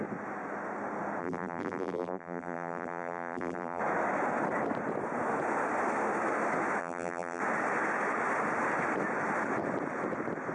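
Jet engine noise of a Boeing 777-300 on final approach with gear down: a steady rushing roar that grows louder as the airliner comes nearer.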